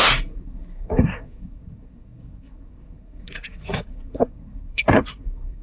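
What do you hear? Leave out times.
Wires being worked into DIN-rail devices in an electrical control panel with pliers.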